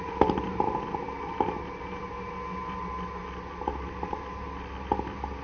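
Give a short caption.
Wind noise on a camera microphone in flight: a steady rush with a constant hum and scattered knocks and clicks.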